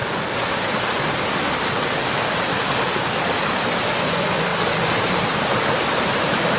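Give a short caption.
Mountain stream rushing over and around boulders, a steady loud rush of water with no pauses.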